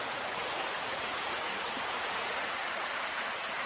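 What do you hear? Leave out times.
Creek water running: a steady, even rush of flowing water with no breaks.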